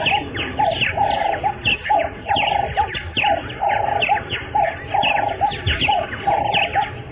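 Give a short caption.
Birds calling in steady, rapid repetition.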